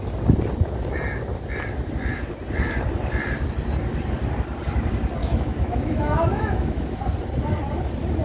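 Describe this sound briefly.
Low, steady rumble of a passenger train rolling slowly out of a station.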